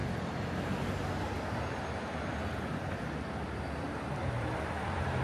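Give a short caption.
Street traffic: motor vehicles running close by in a steady wash of road noise.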